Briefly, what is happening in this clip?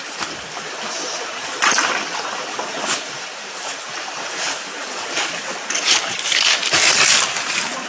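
Shallow rocky stream running, with splashes as people wade and reach into the water.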